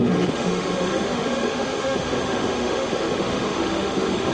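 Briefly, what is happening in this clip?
Steady background din of a large heavy-machining workshop: an even rush of machinery noise with faint steady hums underneath.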